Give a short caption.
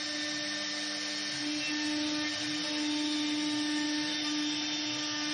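CNC router carving MDF: the air-cooled spindle runs steadily with a whine of several held tones over a cutting hiss.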